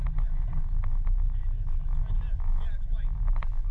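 Steady low rumble of wind and road noise on a camera riding on a slow-moving vehicle across asphalt, with a few light clicks and rattles.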